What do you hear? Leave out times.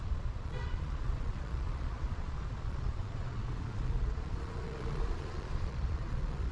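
Street traffic: a steady rumble of cars going by.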